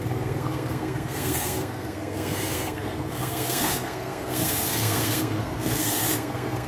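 A person blowing on a cob of freshly boiled corn to cool it: about five short puffs of breath, each a soft hiss lasting half a second to a second.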